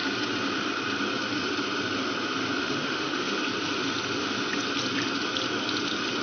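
Kitchen tap running steadily into the sink.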